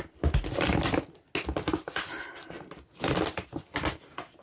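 A bag of dry dog food crinkling and rustling as it is handled, in a run of irregular bursts.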